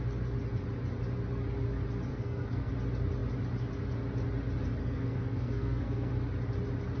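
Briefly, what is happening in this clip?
A steady low hum of room background noise, even throughout, with no voice.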